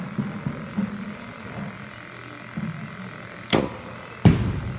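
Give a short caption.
Batting practice in an indoor batting cage, with sharp impact cracks of bat and ball.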